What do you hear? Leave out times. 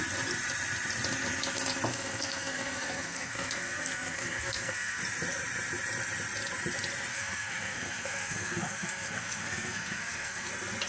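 Kitchen faucet running a gentle stream into a stainless steel sink, splashing over hands and seedling roots as peat moss is rinsed off.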